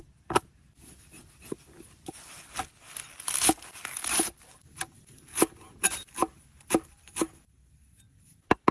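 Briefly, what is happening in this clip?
Cleaver chopping on a wooden tree-stump block.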